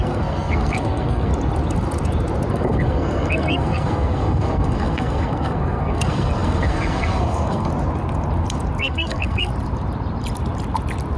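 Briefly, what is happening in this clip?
Mute swan cygnets peeping.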